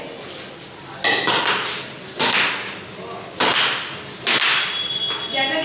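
Badminton racket strings, strung at 24 lb, striking a nylon shuttlecock four times about a second apart, each hit a sharp crack with a short ringing tail.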